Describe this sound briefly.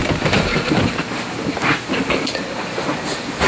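Scattered clicks, knocks and rustles of someone moving about in a dark room and handling the camera.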